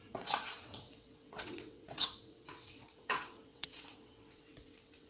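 Hand mixing sliced bitter gourd with a dry spice-and-flour coating in a stainless steel bowl: faint, uneven rustling strokes, about four of them, with one sharp tick a little after the last.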